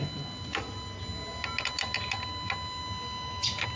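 A dozen or so light, sharp metallic clicks and clinks of an open-end wrench on the injector fuel-line nuts of a Hyundai Accent CRDi diesel, clustered about two seconds in and near the end, with the engine not running. The nuts are being loosened to bleed air from the fuel system after a fuel filter change.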